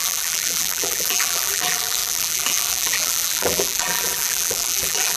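Beef trimmings and red chilies sizzling in oil in a metal wok, with a metal spatula scraping and clinking against the pan a few times as they are stirred.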